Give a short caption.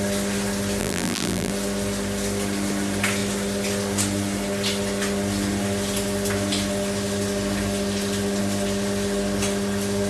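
Samsung front-loading washing machine tumbling a load of clothes.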